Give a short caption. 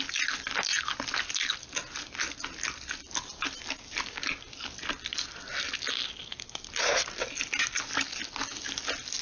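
Close-miked chewing of frog meat, with many sharp, irregular crunches and wet mouth sounds.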